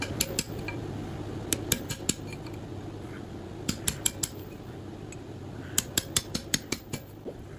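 A steel bar clinking and tapping against the metal fan and end housing of a 50 hp three-phase electric motor as it is pried, in short clusters of sharp clinks, over a steady low hum.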